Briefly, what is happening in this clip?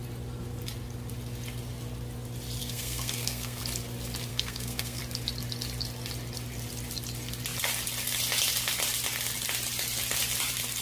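Meat patties sizzling in hot oil in a small square frying pan.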